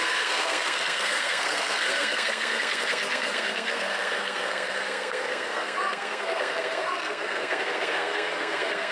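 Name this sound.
race car engine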